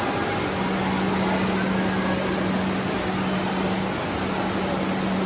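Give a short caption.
Steady rushing din of an indoor water-park pool hall, water churning and machinery running.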